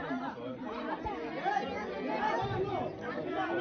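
Several people talking over one another: steady, overlapping chatter of a small group.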